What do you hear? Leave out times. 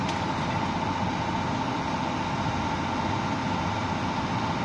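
Old rear-loading garbage truck running at a standstill.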